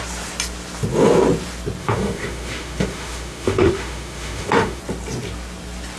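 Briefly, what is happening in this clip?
Plastic spatula scooping solid palm oil and dropping it into a plastic pitcher.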